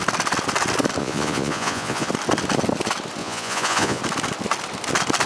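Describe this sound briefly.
Bicycle rolling fast over wooden boardwalk planks: a dense, irregular rattle of clicks from the tyres crossing the board joints, with wind buffeting the microphone.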